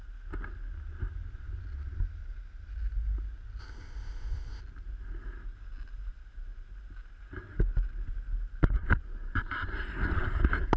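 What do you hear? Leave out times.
Wind buffeting the microphone over the steady hiss of a dog sled gliding over snow.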